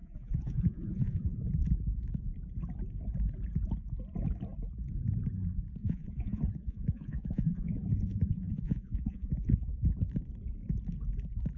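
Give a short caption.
Muffled low rumble of water moving over a phone's microphone held underwater by a swimming snorkeller, with faint crackling clicks throughout.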